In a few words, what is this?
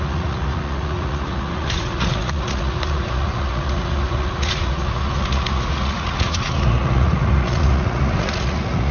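combine harvester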